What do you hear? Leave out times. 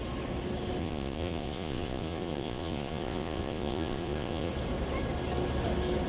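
NSW C38-class Pacific steam locomotive 3801 moving off with its carriages, with a low rumble of the train rolling that grows louder.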